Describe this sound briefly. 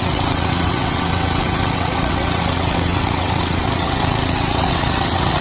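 Petrol-engined abrasive rail cutter running steadily at full speed, its disc grinding through a steel rail.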